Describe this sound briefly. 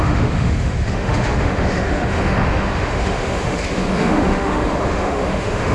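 Steady wind rushing over an action camera's microphone during a fast mountain-bike descent, mixed with the tyres rolling over a dirt trail.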